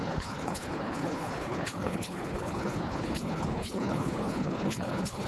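Automated cartridge oil-filling machine running: steady machine noise with sharp clicks every half second to a second as the filling heads work.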